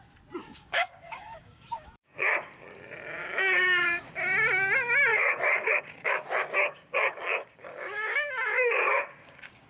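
Dog whining in a wavering high pitch, then giving a fast run of short, high yipping barks, several a second. Near the end it gives two sharp, loud barks.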